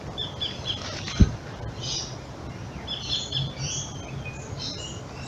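Small birds calling in short, repeated high chirps, busiest in the second half, over faint steady background noise. A single low thump about one and a half seconds in.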